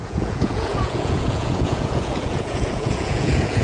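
Wind buffeting the microphone in an uneven low rumble, over the wash of small waves running up the beach.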